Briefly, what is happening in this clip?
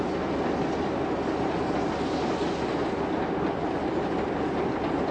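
Victorian Railways R class steam locomotive R766 hauling a train of carriages: a steady rumble and clatter of the train running along the line.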